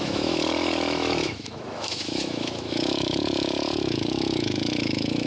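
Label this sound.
dirt bike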